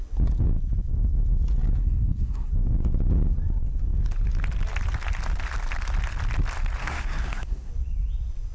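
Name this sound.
tennis match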